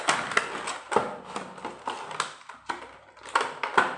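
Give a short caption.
Clear plastic packaging crinkling and crackling as it is handled and pulled open.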